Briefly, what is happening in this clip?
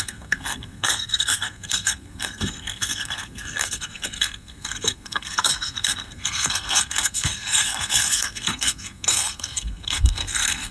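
Small square of origami paper being folded and pinched into shape by hand: faint, irregular crinkling and crackling of the paper, with soft clicks as the folds are creased.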